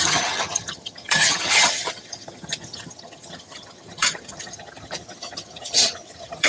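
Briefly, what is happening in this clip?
A metal spoon stirring food in a glazed clay pot, with irregular clinks and scrapes against the pot's sides.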